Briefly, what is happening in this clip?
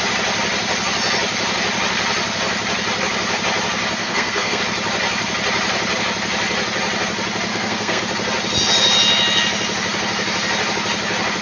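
Sawmill saw machinery running, with a steady drone and a high whine.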